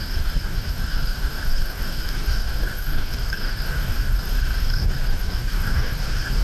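Steady insect chorus, a high continuous buzzing, over an irregular low rumble.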